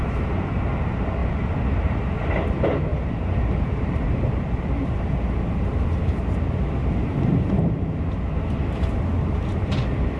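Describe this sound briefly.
Keisei Skyliner train running at speed, heard from inside the passenger cabin: a steady rumble and rush of wheels on rail.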